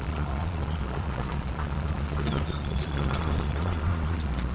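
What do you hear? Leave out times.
Pickup truck engine and road noise heard from the boat it is towing on a trailer.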